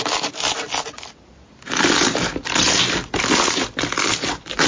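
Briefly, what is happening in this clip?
Hands squeezing, pressing and kneading slime, making fast runs of crackling, popping clicks as air pockets burst.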